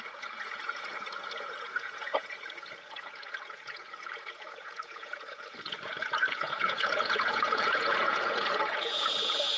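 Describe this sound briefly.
Scuba diver breathing through a regulator underwater: three rushes of exhaled bubbles, each ending in a short, higher hiss as the diver inhales, with a few sharp clicks in the quieter spells between breaths.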